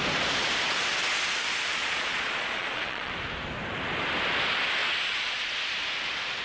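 Ocean surf ambience: a steady rushing hiss that swells twice, like waves washing in, and cuts off abruptly just before the end.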